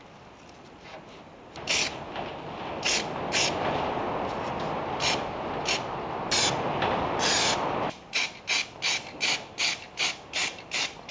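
An aerosol can of copper weld-through primer spraying in one long hiss of about six seconds, starting about one and a half seconds in. Then the can is shaken, its mixing ball rattling about three times a second.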